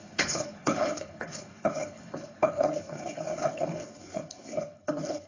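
Wooden spatula scraping and stirring green cardamom in melted ghee in a nonstick wok, in repeated strokes about two a second.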